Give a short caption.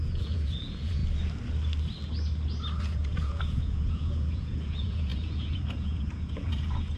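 Calico cat purring while being stroked, a steady low rumble that dips briefly now and then.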